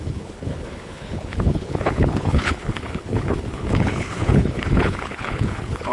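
Wind buffeting the microphone, a fairly faint low rumble that comes and goes in uneven gusts.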